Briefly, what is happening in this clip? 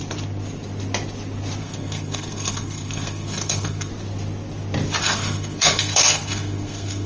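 Plastic cling film crinkling as it is pulled from the roll, smoothed over a tray and tucked in.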